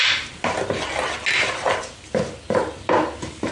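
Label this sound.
spoon stirring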